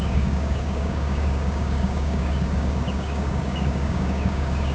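Steady low rumble of outdoor background noise on the nest camera's microphone, with faint short bird chirps coming every second or so.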